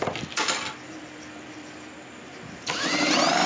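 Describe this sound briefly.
Cordless drill boring a round hinge cup hole in a wooden cabinet door with a Forstner bit.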